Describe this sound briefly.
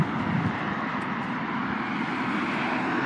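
Steady distant rushing drone of an aircraft passing overhead, slowly swelling.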